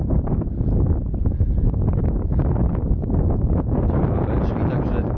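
Wind buffeting the microphone of a camera carried on a moving bicycle, a steady low rumble.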